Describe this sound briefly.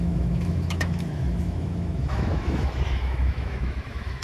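A steady low machine hum with a few sharp clicks and knocks.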